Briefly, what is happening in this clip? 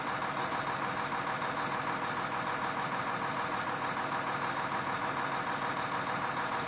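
Heavy construction machinery running steadily: an engine drone at a constant pitch.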